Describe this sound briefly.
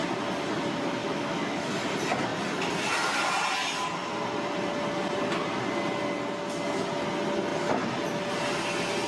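Large hydraulic forging press and manipulator working a glowing steel billet: steady hissing machinery noise with a constant whine running under it. There are several spells of louder hissing and a few sharp knocks.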